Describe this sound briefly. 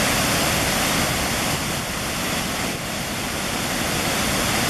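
The Chagrin River's waterfall roaring in flood, swollen by heavy rain: a loud, steady rush of water pouring over the falls and churning in the pool below.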